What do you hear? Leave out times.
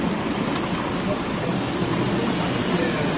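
Model trains running along the layout's track, a steady rushing noise, with a murmur of voices from the exhibition crowd.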